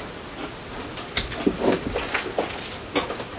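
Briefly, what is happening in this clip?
Hands scooping and shaping raw ground-elk meatloaf mix: faint soft squishes and pats.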